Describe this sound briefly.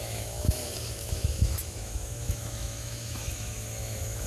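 Footsteps and handling bumps of a walker on a dirt forest path.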